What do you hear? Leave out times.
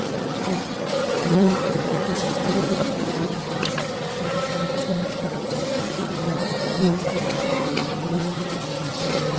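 Honey bees of a wild colony buzzing at their nest entrance: a faint, steady hum of many wings, wavering in pitch, with louder buzzes now and then.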